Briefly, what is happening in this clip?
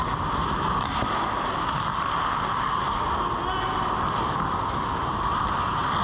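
Steady drone of an indoor ice rink, with faint scrapes and clicks from hockey skates and sticks on the ice now and then.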